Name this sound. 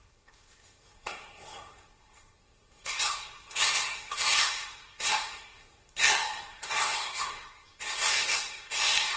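trowel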